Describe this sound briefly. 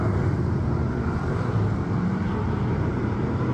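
V8 engine of a V8 Hotstox oval-racing stock car running during a race, loud and steady.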